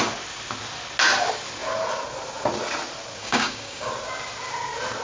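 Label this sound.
stirring spoon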